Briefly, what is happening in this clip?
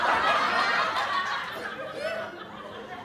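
A crowd laughing, like a sitcom laugh track.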